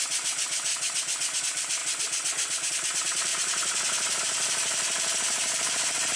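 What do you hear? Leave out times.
Circa-1896 model single-cylinder horizontal steam engine running smoothly with its adjustable bearings freshly tightened.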